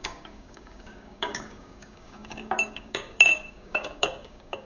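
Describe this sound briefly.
Glass sediment bowl and metal bale of a diesel fuel water trap clinking and tapping against the metal trap housing as they are worked into place by hand: scattered light clicks, a few with a brief ring.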